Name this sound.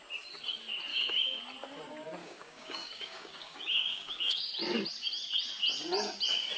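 monkey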